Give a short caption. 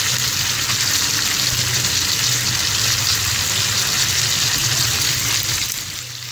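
Chicken pieces with onion and tomato frying in oil in a wok-style pan, a steady sizzle.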